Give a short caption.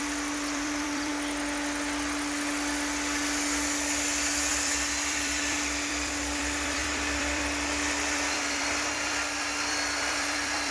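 Farm tractor engines running at a maize silage clamp: a steady drone with a constant hum underneath and engine pitch wandering up and down.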